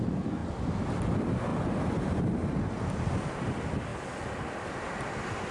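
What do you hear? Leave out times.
Ocean surf breaking and washing on the beach, its roar swelling and easing with each set of waves, with wind buffeting the microphone.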